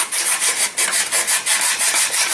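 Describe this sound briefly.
Sandpaper rolled onto a carbon tail boom, rasping back and forth inside the rear opening of a wooden fuselage as it sands the opening out to size.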